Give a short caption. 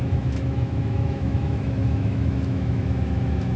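Inside a coach bus under way: steady engine and road rumble.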